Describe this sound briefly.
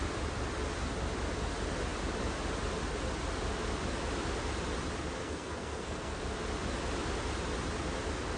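Steady rush of wind and sea aboard a ferry, with a deep low rumble underneath.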